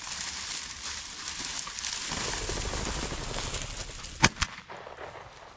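Two shotgun shots fired a fraction of a second apart, about four seconds in, the first the louder. A steady rustling noise runs before them.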